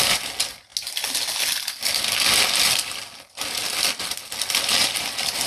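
Thin clear plastic bag crinkling and rustling as it is handled and pulled open, in three stretches with brief pauses about one second and nearly three and a half seconds in.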